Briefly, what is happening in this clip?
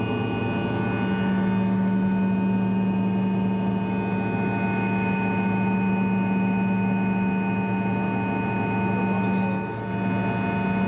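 Fokker 100's rear-mounted Rolls-Royce Tay turbofan running at climb power after takeoff, heard from inside the cabin next to the engine: a steady deep hum under a set of steady high whining tones.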